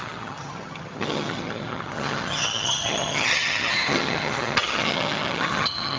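Table tennis ball knocking on bat and table, with a sharp hit about four and a half seconds in, over background chatter and a few high squeaks.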